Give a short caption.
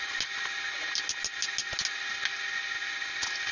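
Knife chopping fruit on a wooden cutting board: a run of sharp, irregular taps and knocks of the blade against the board.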